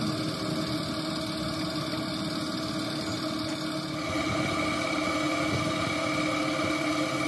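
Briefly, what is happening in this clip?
An engine running steadily at a low, even speed.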